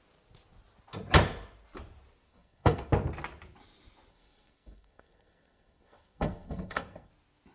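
Wooden cupboard doors of an old pine linen press being handled: a sharp knock about a second in, then several more clusters of knocks and clatters.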